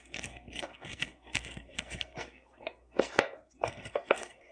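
Wooden rolling pin rolling out a ball of samosa dough on a floured work surface: a run of irregular short rubbing and knocking strokes.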